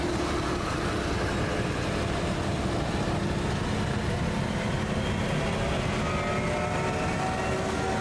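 Heavy harvest machinery running steadily: a large diesel engine with faint whining tones that drift slightly in pitch.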